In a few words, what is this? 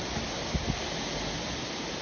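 wind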